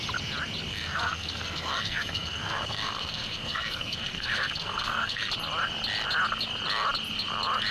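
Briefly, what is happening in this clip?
A dense chorus of animal calls.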